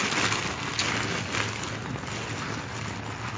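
Soft rustling and handling of clothing, a few faint brushes over a steady low hiss.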